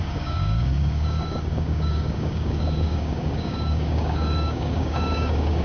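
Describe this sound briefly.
Diesel engines of heavy earthmoving machines running steadily: a Komatsu D31P crawler dozer working close by and a Bomag BW211D-40 road roller.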